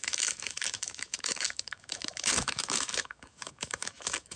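Foil wrapper of a Panini Prizm trading-card pack being torn open and crinkled by hand: a run of crackling rips, loudest about two and a half seconds in.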